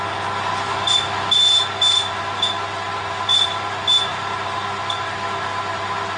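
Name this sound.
lathe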